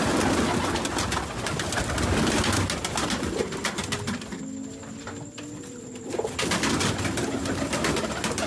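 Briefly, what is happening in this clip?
A loft full of Sialkoti pigeons cooing.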